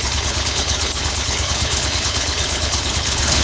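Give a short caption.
Harley-Davidson Road King's air-cooled 45-degree V-twin idling with a steady, even pulse.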